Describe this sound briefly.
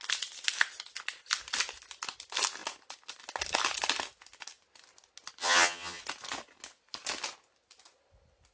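Foil wrapper of a Pokémon Hidden Fates booster pack crinkling and tearing as it is ripped open by hand.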